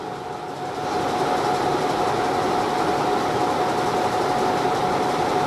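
Steady mechanical whooshing noise with a constant mid-pitched hum running through it. It grows a little louder about half a second in and then holds even.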